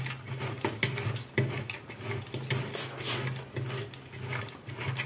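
Hard cheese being rubbed on a fine grater: uneven scraping strokes, roughly two a second.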